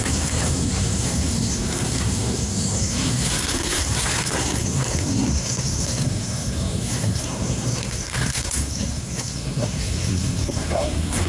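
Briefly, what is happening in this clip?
Paper wrapper rustling and a spoon working in a stainless-steel bowl.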